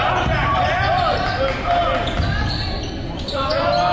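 Basketball game on a hardwood gym court: a ball bouncing with dull thumps and repeated short sneaker squeaks, with voices in the gym behind.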